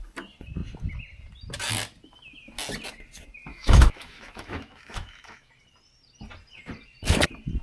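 A door opened by hand, then footsteps and knocks on a wooden walkway, with a loud thump about halfway through and another near the end.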